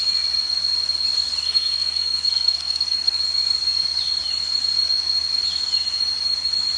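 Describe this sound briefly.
Cicadas droning in one unbroken high-pitched shrill.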